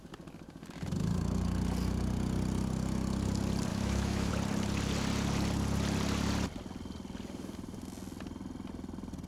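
A small boat motor running steadily under way, with a rush of wind and water. It starts abruptly about a second in and drops just as abruptly about six seconds in to a quieter, pulsing run.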